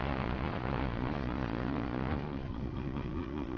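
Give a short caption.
Suzuki TS400 Apache single-cylinder two-stroke dirt bike engine running under the rider, its note shifting several times with the throttle.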